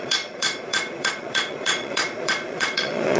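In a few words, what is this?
hammer and anvil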